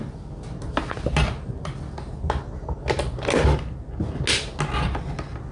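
Whirlpool WFO3P33DLXUK dishwasher in its 65 °C main wash: water sprays around inside with irregular swishes and sharp clicks, the loudest two about three and a half and four and a half seconds in.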